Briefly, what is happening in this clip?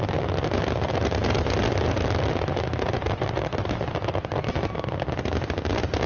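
Dense fireworks barrage: shells bursting so close together that the bangs merge into a continuous rumble, with crackling on top.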